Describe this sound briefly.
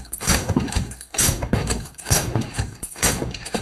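Repeated metal-on-metal clanks from a Mini donut spring compressor being worked as a slide hammer against a seized rear suspension trumpet clamped in a vise.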